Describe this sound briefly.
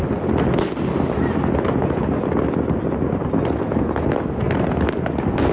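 A continuous barrage of fireworks and firecrackers going off across the city, with dense crackling and overlapping bangs. A few short whistles glide through it.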